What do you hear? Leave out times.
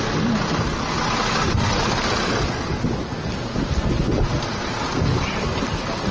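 Crowd bustle outdoors: indistinct murmuring voices and shuffling of a small crowd moving about.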